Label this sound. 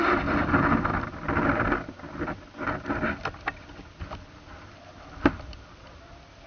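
balloon payload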